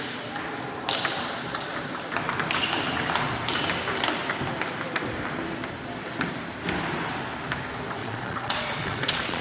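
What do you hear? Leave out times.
Table tennis balls clicking off tables and bats in rallies at several tables at once, a quick irregular patter of short, high pings in a large sports hall.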